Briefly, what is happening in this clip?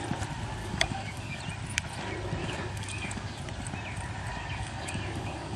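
A mare's hoofbeats at a lope on loose arena dirt, with scattered sharp clicks over a low steady background hum and a few faint chirps.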